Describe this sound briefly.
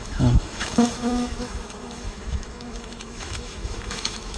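A colony of dwarf honey bees buzzing steadily around their exposed comb.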